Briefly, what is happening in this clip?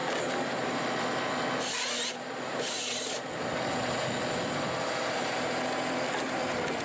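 Forestry harvester running steadily while its head's spiked feed rollers drive a thin tree stem through the delimbing knives.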